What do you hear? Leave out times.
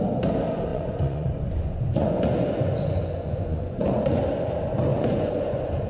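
Squash rally.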